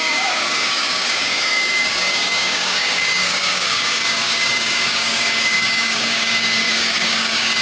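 Water running hard into a bathtub from the tap: a loud, steady rush with a thin high whistle through it.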